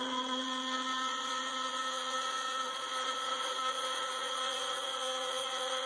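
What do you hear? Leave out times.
Compact trim router on a CNC machine running on its lowest speed setting with a steady whine.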